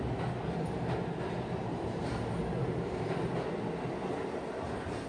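New York City subway train pulling out of an underground station past the platform: a steady rumble of wheels on rail, with a few faint clicks.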